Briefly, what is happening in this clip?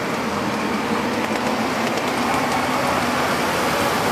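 O scale model train running along the track, heard from a camera riding on it: a steady mechanical running noise of the drive and the wheels on the rails, getting slowly louder.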